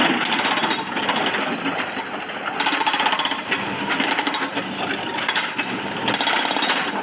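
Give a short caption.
Excavator-mounted hydraulic rock breaker hammering stone, in continuous rapid blows.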